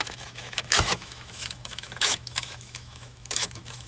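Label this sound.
foil bag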